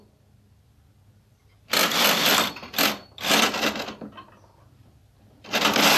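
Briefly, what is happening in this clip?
Brother KH-831 punch-card knitting machine carriage pushed across the needle bed, row after row, knitting a two-colour pattern.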